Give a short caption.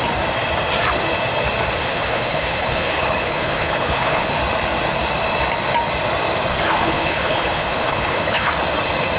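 Squid pieces deep-frying in a wok of hot oil: a steady sizzle, with scattered sharp pops and ticks.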